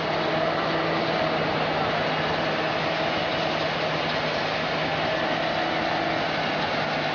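Rice thresher running steadily as rice straw is fed into it: a continuous mechanical drone with a steady hum.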